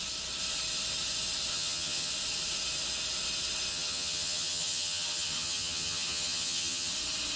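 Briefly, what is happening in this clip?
A 6 ft bandsaw mill sawing through a willow log.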